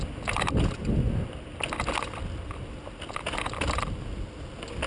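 Mountain bike rolling downhill on a paved path, heard close from a helmet camera: wind buffeting the microphone over tyre rumble, with several short rattles and clicks from the bike as it goes over bumps.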